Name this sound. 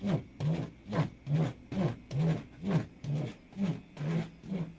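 dough docker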